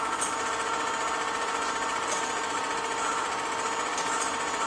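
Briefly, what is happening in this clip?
Film projector running steadily.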